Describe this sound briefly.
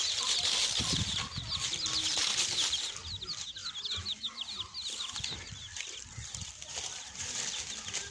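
Deshi (Bangladeshi local) chicks peeping without a break.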